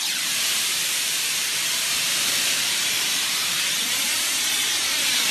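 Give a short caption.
Oxy-fuel torch flame hissing steadily as it heats rusted bolts on a disc mower's cutter bar to free them.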